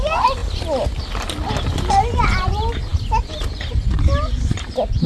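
Farm animals calling in many short, wavering calls, mixed with people's voices.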